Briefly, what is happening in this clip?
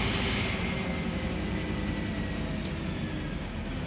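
Scania N230UB single-decker bus heard from inside the passenger cabin while under way: a steady diesel engine drone under road and body noise. There are two brief rushes of higher noise and a faint whine that slowly falls in pitch.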